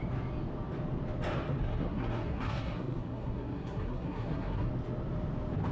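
Steady background hum of a convenience store interior, with a few brief swishing sounds about one and a half, two and a half and five and a half seconds in.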